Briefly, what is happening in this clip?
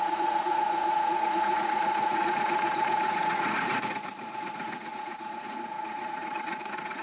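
Metal lathe running and turning a rusted steel part while the cutting tool takes a pass to remove the rust, with a steady hum and a high whine from the cut.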